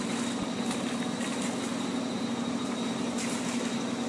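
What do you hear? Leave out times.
A motor hums steadily, with irregular splashes and slaps of water as live tilapia thrash and are dropped into a tub of water.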